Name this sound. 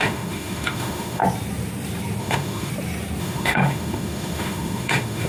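rolling pin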